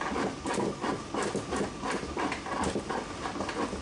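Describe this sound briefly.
A hand and arm rubbing close to the microphone while a switch's mounting screw is threaded in by hand: a steady run of soft, irregular scratches and clicks.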